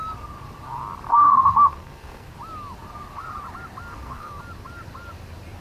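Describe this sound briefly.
Zebra dove (perkutut) singing.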